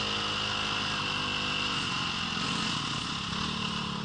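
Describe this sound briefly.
Small off-road engine running under load, its pitch rising and falling as the throttle opens and closes, with a steady high hiss over it.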